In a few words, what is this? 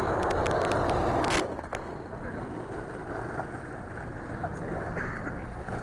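skateboard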